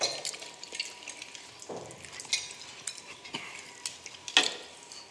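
Mukbang eating sounds: seafood-boil food picked up and handled by hand and chewed, with wet squelchy noises and scattered soft clicks and taps of plates and utensils, one sharper click near the end.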